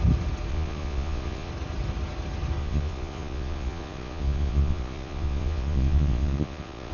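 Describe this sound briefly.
Wind buffeting the microphone in irregular low gusts, over a steady mechanical hum from the passing lake freighter's machinery.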